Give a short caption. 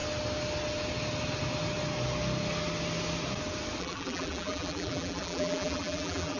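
Car wash machinery running steadily: a motor's constant whine over loud rushing noise.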